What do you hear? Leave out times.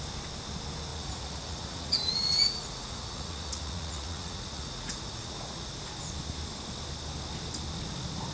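Steady high-pitched chorus of insects chirping outdoors.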